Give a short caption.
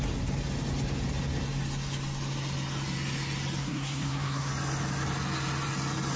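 Case International combine harvester running while cutting peas: a steady engine and machinery drone with several held hum tones.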